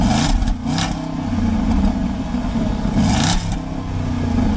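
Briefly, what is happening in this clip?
Jaguar XK's 5.0-litre V8 exhaust, heard close at the tailpipes, revved up and let fall back several times, the pitch rising and dropping with each blip.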